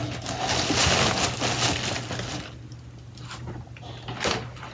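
Crinkling and rustling of empty product packaging being handled and set aside, with a short knock near the end.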